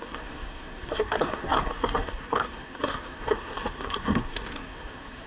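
A quick, irregular run of about a dozen knocks, clatters and scrapes as a landing net holding a channel catfish is moved against a plastic fishing kayak. It starts about a second in and stops after about four and a half seconds.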